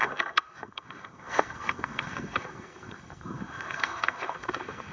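Footsteps crunching through deep snow, irregular short crunches, with clothing and gear rustling while climbing a snowbank.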